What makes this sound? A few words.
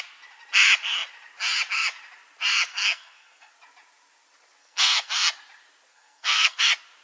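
jay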